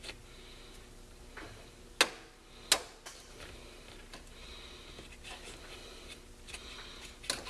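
Snap ring pliers clicking against a steel snap ring on a pulley shaft as it is worked off: two sharp metallic clicks a couple of seconds in, then a quick cluster of clicks near the end.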